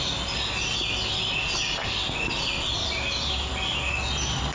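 Small birds chirping steadily, with a few faint clicks of a wire stripper working a wire about two seconds in.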